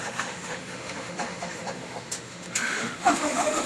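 A few people laughing at a joke, with a louder burst of laughter about three seconds in, over a steady low hum in the room.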